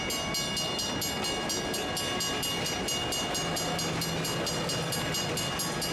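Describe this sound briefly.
Passenger railcars rolling through a grade crossing, wheels rumbling on the rails. Over them.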